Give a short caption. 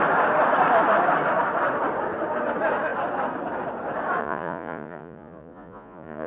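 Studio audience laughing at a punchline on a 1940 live radio broadcast.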